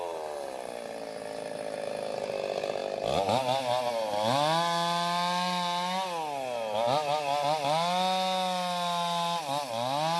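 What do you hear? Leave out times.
Two-stroke petrol chainsaw bucking a felled glodokan tiang trunk into sections. The engine revs up and drops in pitch under load again and again as the chain goes through the log.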